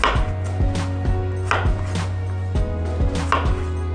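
Chef's knife chopping through thick rounds of white radish onto a wooden cutting board: three sharp knocks about a second and a half apart, with lighter taps between them.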